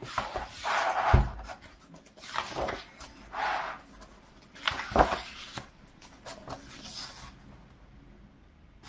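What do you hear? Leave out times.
Pages of a large hardcover art book being turned and pressed flat: a series of separate paper swishes and rustles.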